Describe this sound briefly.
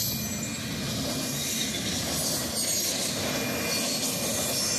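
Double-stack intermodal well cars rolling past at close range: a steady, loud rumble and rattle of steel wheels on the rails, with a thin, high wheel squeal running faintly above it.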